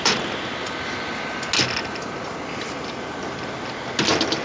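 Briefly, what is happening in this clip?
Metal-framed solar panel being seated onto ground-mount racking rails: scattered sharp knocks and clacks of the frame against the rails and clamps.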